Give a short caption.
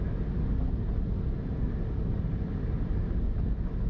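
Ford Fiesta 1.0 EcoBoost three-cylinder turbo petrol car driving at speed, a steady rumble of engine and road noise with a faint steady whine. The engine runs normally, its lost performance restored by repair.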